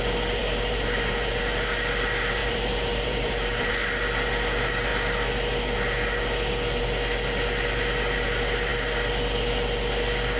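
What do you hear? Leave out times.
Hot-air rework station blowing hot air onto a soldered BGA SSD chip, melting its solder to lift it off the motherboard. A steady hiss of air with a constant whine.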